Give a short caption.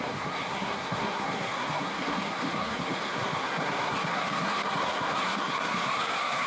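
H0-scale model train running on the layout's track: a steady whir of wheels on rails and motor that swells as the train passes nearest.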